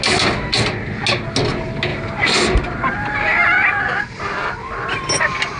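Bantam chickens clucking in short, sharp notes, followed by a longer, wavering call about two and a half seconds in.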